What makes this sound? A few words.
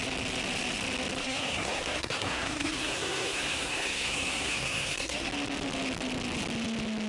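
motorcycle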